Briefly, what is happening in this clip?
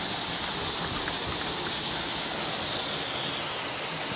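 A small waterfall and a rushing creek swollen by heavy rain: a steady hiss of falling and running water. It grows louder as the falls are approached.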